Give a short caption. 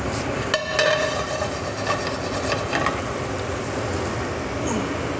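Green beans and walnuts sizzling in butter in a stainless steel sauté pan on a gas burner.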